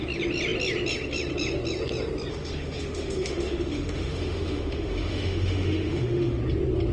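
Small birds chirping in quick high twitters, busiest over the first two seconds and fainter again later, over a steady low hum.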